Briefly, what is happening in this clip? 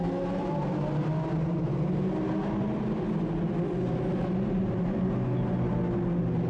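Ferrari F430's 4.3-litre V8 heard from inside the cabin in a road tunnel, revving up hard under acceleration.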